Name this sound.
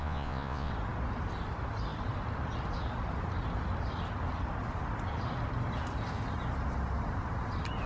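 outdoor ambience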